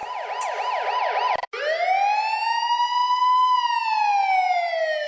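Emergency vehicle siren: a quick yelp of about four rising-and-falling sweeps a second, then after a brief cut almost one and a half seconds in, a slow wail that climbs and then falls away.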